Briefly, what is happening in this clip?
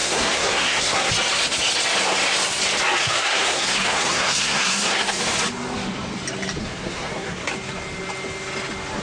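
High-pressure wash lance spraying water onto a dirt bike.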